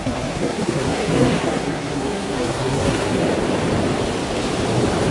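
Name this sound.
sea waves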